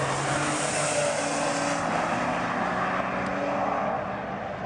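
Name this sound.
car engine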